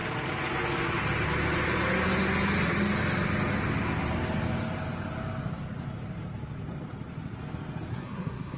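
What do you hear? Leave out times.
Heavy diesel goods trucks driving past.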